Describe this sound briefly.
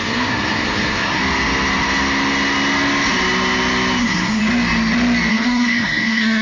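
Ferrari 458 GT2's V8 racing engine at full load, heard from inside the cockpit. Its pitch climbs in steps as the car shifts up through the gears.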